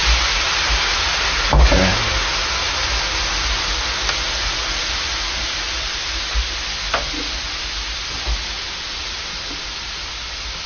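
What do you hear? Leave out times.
Water hitting a very hot non-stick frying pan of caramelized gummy candy, hissing and boiling violently; the hiss starts suddenly and slowly dies down as the pan cools toward boiling point.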